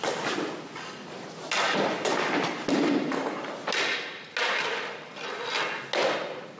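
A string of sharp knocks and thuds, about ten in all at uneven intervals, each trailing a short echo: hockey gear striking the rink surface and boards.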